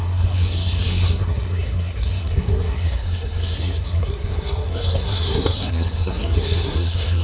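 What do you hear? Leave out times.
Honey bees buzzing around an open hive, the buzz coming and going in short spells.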